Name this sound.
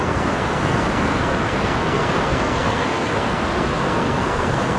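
car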